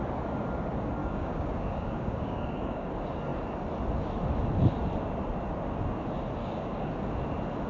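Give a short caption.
Steady low rumble of trains approaching along the line.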